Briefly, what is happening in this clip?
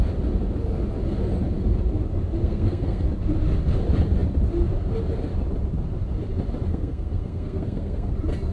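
Coal train's freight cars rolling past close by: a loud, steady rumble of steel wheels on the rails, with wheel clatter and a few sharp metallic clanks.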